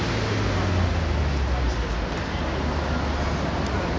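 Outdoor urban background during a small-sided football game: a steady low rumble with indistinct, distant voices of players on the court. A faint high whine sounds through the middle.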